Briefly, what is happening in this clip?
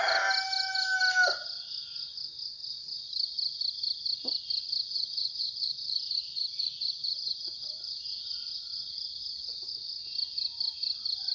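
Field crickets chirping steadily in a fast, even pulsing trill.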